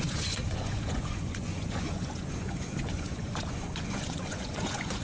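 Steady low rumble of wind and water on the microphone at the boat's side, with a few faint splashes and clicks as a hooked fish is drawn up to the landing net at the surface.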